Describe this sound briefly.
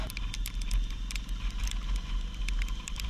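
Motorcycle riding: wind rumble on the camera microphone over the running engine.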